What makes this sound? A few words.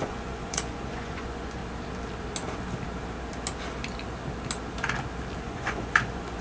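computer keyboard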